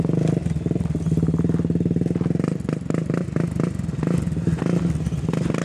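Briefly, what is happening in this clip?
Honda 400EX ATV's single-cylinder four-stroke engine running steadily.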